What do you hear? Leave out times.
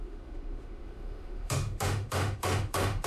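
Hammer driving the nails of a plastic nail-on electrical box into a wooden 2x4 stud.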